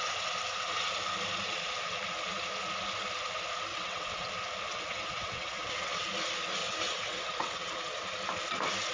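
Chopped vegetables sizzling steadily in hot oil in an aluminium pressure cooker as they are stirred with a wooden spatula, with a few light knocks near the end.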